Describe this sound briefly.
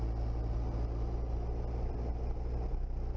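Triumph Speed Triple's three-cylinder engine running under way at road speed, its pitch shifting a few times with the throttle, over heavy wind rush on the microphone.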